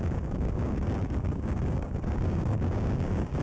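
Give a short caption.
Heavy wind rushing over the microphone of a moving motorcycle, loud and steady, with the bike's engine running underneath.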